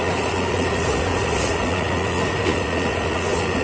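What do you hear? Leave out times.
Electric dough mixer running steadily, its motor humming as the mixing arm kneads a large batch of bread dough in a steel bowl.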